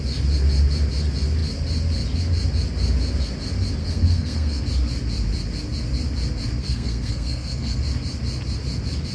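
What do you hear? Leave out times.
Steady, high-pitched insect trill with a fast, even pulse, over a low rumble.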